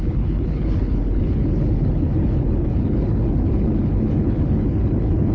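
Steady, loud cabin rumble of an Airbus A320neo with CFM LEAP-1A engines rolling along the ground after landing: engine and wheel noise heard from inside the cabin.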